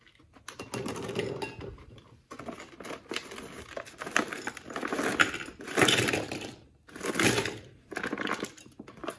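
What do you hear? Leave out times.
Plastic snack pouch of cassava-leaf chips crinkling and rustling as it is handled and pulled open.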